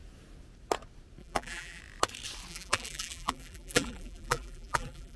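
Trekking pole tip tapping and cracking thin ice over wet rock: a run of sharp taps, a little under two a second, starting about a second in.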